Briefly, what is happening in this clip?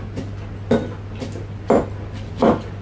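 Close-up eating sounds: about six short, sharp clicks and crunches spaced irregularly.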